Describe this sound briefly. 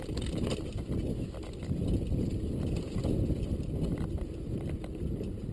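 Mountain bike ridden fast downhill on a dirt trail: a steady low rumble of tyres on dirt and wind on the microphone, with sharp knocks from the bike over bumps now and then.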